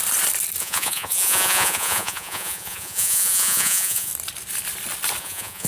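Close rustling of fleece blankets being pushed and handled right against the phone's microphone, loud and irregular, with a couple of small knocks near the end.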